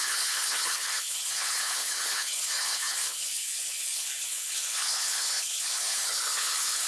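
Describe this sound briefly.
Milwaukee angle grinder with a diamond blade cutting into a porcelain tile, with brief pauses between passes, over a steady hiss.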